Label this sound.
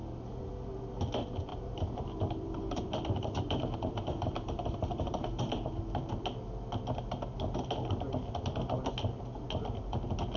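keyboard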